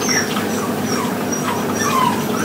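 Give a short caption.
Cocker spaniel puppies eating from metal bowls: faint small clicks and a string of soft, high whines that fall in pitch, several in a row.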